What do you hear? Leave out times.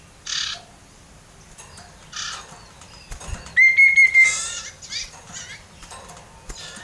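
Common iora calling.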